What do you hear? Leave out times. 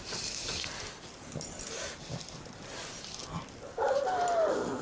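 Pug giving short vocal calls.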